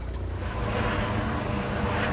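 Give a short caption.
An aircraft passing overhead.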